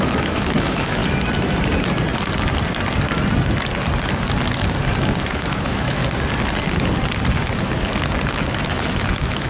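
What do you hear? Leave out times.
Steady rain: a dense patter of small drop ticks on wet paving, over a low street rumble.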